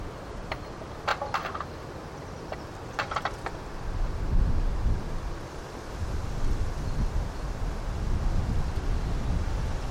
while listening to winds through the early spring forest, wind rattle started to turn ...
22 March 2014, 13:44